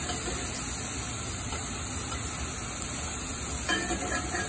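Lion's mane mushroom steaks sizzling in a hot cast iron skillet, dry-frying with no oil: a steady hiss with a few light clicks near the end.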